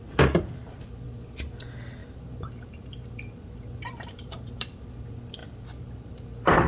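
Oil drizzled from a spouted bottle onto a raw seitan sausage on parchment paper: faint drips and small ticks and clicks. Two short knocks or rustles stand out, one about half a second in and a louder one near the end.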